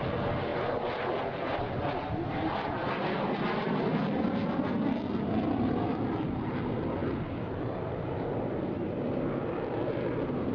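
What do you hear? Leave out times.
F-16 Fighting Falcon fighter jet flying its display overhead: continuous loud jet engine noise. Its tone slowly sweeps down and back up as the jet passes.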